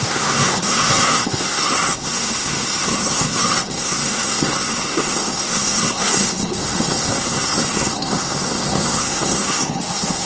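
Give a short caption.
Hand-held turning tool cutting into a large wood blank spinning on a wood lathe: a loud, steady scraping as the wood peels off in thick chips, broken by short gaps each time the tool lifts off, over a steady hum from the lathe.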